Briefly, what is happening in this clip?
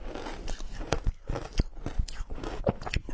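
Shaved ice topped with passion fruit and matcha powder being bitten and chewed, a dense run of crunching and crackling that goes on without a break.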